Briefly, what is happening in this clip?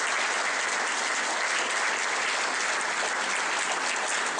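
Audience applauding.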